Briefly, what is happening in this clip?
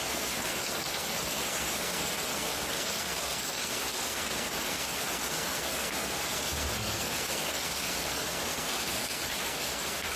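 Steady rain falling and pattering on hard surfaces, with a stream of runoff pouring off a roof edge and splashing onto stone steps.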